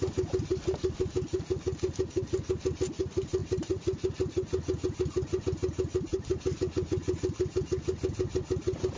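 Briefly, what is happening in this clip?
Outrigger fishing boat's engine running steadily with a fast, even beat.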